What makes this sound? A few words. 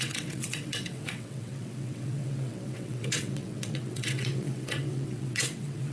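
hand tools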